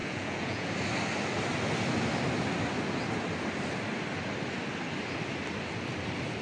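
Steady rushing wash of sea surf mixed with wind.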